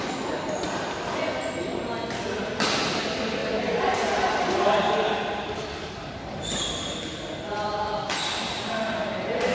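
Badminton play in a large hall: sharp racket strikes on the shuttlecock, plainest about two and a half, six and a half and eight and a half seconds in, with short squeaks of shoes on the court and players' voices ringing around the hall.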